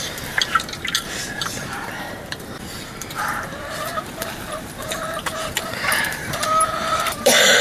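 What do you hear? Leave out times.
Scattered light clinks and knocks of steel plates and cups during a meal.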